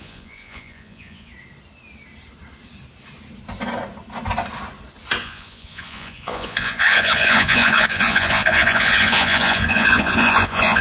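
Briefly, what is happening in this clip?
A small hand file rasping across the edge and inner surface of a silver-and-copper mokume gane napkin ring.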